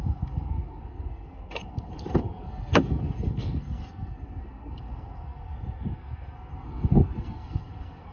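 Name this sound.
car door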